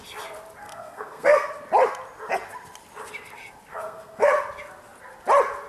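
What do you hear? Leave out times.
A young Belgian Malinois barking repeatedly in quick runs of sharp barks at the helper during protection training.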